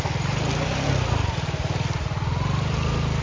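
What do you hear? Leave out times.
Suzuki motorcycle engine running steadily with a low, even throb as the bike rides through a shallow stream.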